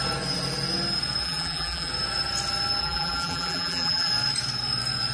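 King Canada KC20VS bench mill drilling holes through a metal plate, running steadily with a motor hum and a high, constant whine. One of the high tones cuts out about two seconds in and comes back near the end.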